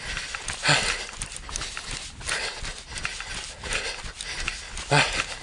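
A man breathing heavily and out of breath after jogging, in repeated loud breaths, with two strong voiced gasping breaths about half a second in and near the end.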